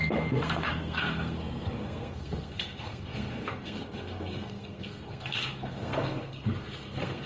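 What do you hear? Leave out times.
Water running from a tap with pots and dishes knocking and clinking, as in washing up at a sink.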